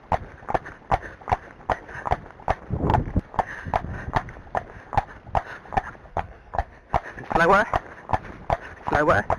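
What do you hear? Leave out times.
A Friesian horse's hooves trotting on a tarmac lane.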